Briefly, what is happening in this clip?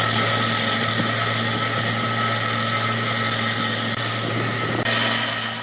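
Wood lathe running with a steady motor hum while a hand-held gouge cuts into a spinning wooden disc, a rough scraping that comes in quick rhythmic pulses in stretches.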